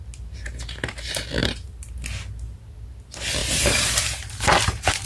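Page of a hardcover picture book being turned by hand: paper rustling that starts about three seconds in, with a sharp flap of the page shortly before the end.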